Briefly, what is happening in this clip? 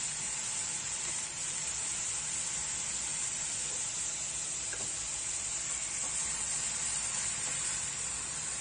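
Yellow egg noodles and vegetables sizzling steadily as they are stir-fried in a hot oiled wok.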